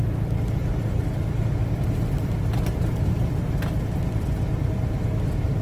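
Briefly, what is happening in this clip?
Semi-truck's diesel engine running steadily at crawling speed, heard from inside the cab, with tyre noise on a gravel road.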